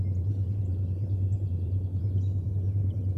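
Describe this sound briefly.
Many short, high bird chirps scattered throughout, over a steady low hum.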